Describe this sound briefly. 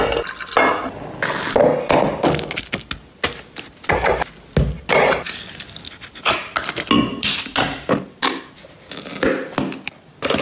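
A quick run of close-up food-preparation sounds: sharp clinks and knocks of food and utensils against glass bowls and dishes, with short thuds in between.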